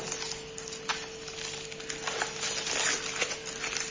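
Plastic cling film being peeled back and crinkled off a tray of raw meat: soft, irregular crackling that picks up a little about halfway through, over a steady faint hum.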